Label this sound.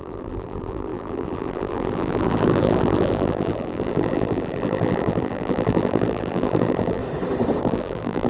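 freight train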